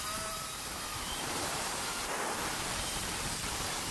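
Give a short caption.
Angle grinder with a cut-off disc cutting through a steel knife blank (N690 stainless), a steady harsh grinding noise.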